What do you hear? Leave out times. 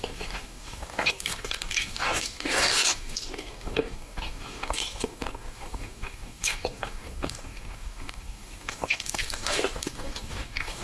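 Close-miked biting and chewing of an egg tart's crisp pastry shell: many small crunches and clicks of the mouth.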